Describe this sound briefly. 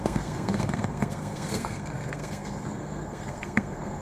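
Sheet of 80 g/m² A4 paper being handled, folded and creased by hand: soft rustling with several sharp crinkles and snaps.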